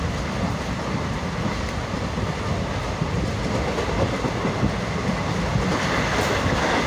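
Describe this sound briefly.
Passenger train running along the track, heard from inside the carriage by a barred open window: a steady rumble and rattle of wheels and carriage.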